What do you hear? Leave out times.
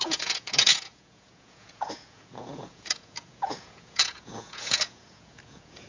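Plastic baby toy keys on a ring clacking and rattling as a baby grabs and shakes them.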